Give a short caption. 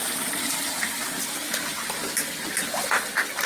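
Water running steadily, as from a hose pipe, while a small child splashes and slaps the water in a plastic tub.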